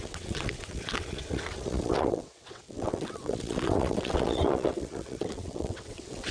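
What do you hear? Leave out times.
Footsteps crunching on a gravel road at a walking pace, with wind rumbling on the microphone and children's voices calling in the distance.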